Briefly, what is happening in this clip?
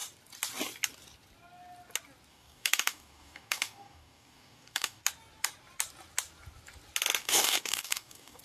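Small cardboard and foam toy pieces being handled and set in place: irregular clicks, taps and crinkling rustles.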